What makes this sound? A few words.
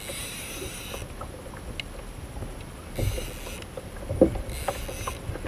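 kayak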